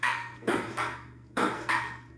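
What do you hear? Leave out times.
Table tennis rally.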